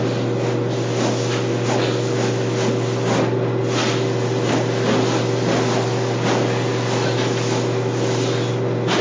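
Broom bristles swishing over a rubber doormat and tiled floor, one stroke about every second, over a steady low electrical hum.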